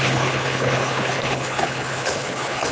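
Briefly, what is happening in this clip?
Small hatchet chopping into the husk of a green coconut on a wooden block.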